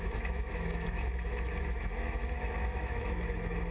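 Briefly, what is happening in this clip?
Side-by-side UTV engine running under way on a rough trail, a steady drone whose pitch drops and climbs back several times as the throttle changes, with a few knocks from the bumpy ground.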